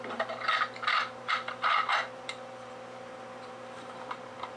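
Lament Configuration puzzle-box replica being handled, its sections clicking and knocking together: a quick run of about six sharp clicks starting about a second in.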